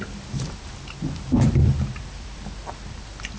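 A person quietly chewing a mouthful of sweet milk tea with gelatinous tapioca pearls, with small wet mouth clicks and a louder low mouth sound about one and a half seconds in.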